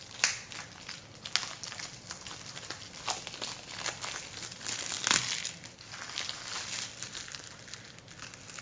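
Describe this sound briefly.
Cellophane shrink-wrap being picked at and peeled off a plastic Blu-ray case: a long run of crinkling and crackling, with louder snaps several times.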